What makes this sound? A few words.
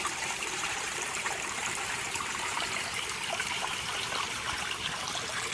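creek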